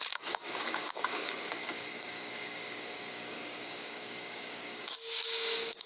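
Scattered light clicks and taps over a steady high hiss. About four and a half seconds in comes one sharp, loud crack, the loudest sound, from a .22 Benjamin Armada PCP air rifle firing a pellet, and the background cuts out briefly after it.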